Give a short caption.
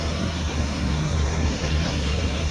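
Car engines running at low speed with a steady low rumble, with no sharp revving.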